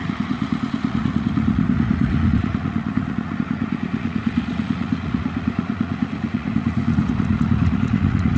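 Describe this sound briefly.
Small single-cylinder diesel engine of a homemade farm truck running with a rapid, even beat while hauling a load of rice sacks, with some clatter from the machine.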